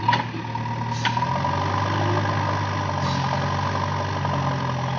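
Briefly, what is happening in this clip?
JCB 3DX backhoe loader's diesel engine running under load while the front loader bucket digs into and lifts a heap of sand.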